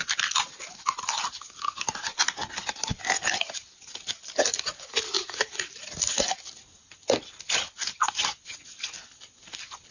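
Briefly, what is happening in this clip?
Glossy green slime squeezed out of a soft plastic bottle and pressed between fingers: a busy run of wet squelches, sticky pops and clicks.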